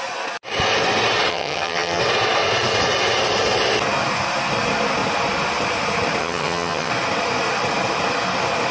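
Gas torch flame burning with a steady hiss as it heats a glass bottle neck until the glass softens and bends. The sound starts abruptly about half a second in and is loudest for the next three seconds or so, then a little lower.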